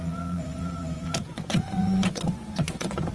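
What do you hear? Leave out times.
Infiniti M35x power seat motors running in about four short runs as the seat is driven forward and back by its switch, with short clicks between runs. The seat moves as it should after its broken frame bracket was welded.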